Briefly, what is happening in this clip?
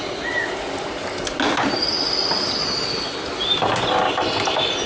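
Small pruning scissors snipping plant stems inside a terrarium: scattered sharp metallic snips, some in quick pairs or threes, over a steady low hiss.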